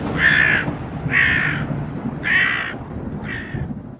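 A crow cawing four times, about a second apart, the last caw fainter, over a low steady rushing noise.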